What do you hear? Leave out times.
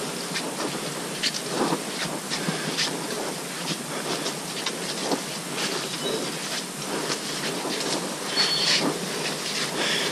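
Hikers' footsteps on a muddy trail with rustling of clothing and brushing plants: irregular soft steps and rustles over a steady buzz of forest insects.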